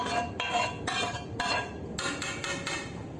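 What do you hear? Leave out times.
A metal spoon and a wooden haleem masher knock against the rims of a wok and an aluminium cooking pot while fried onions are scraped into the haleem.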